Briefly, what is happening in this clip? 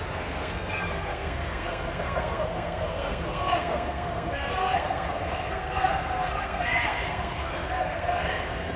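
Players and spectators calling out and talking across a youth soccer game inside an air-supported dome.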